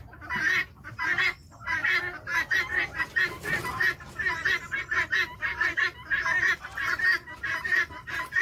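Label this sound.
poultry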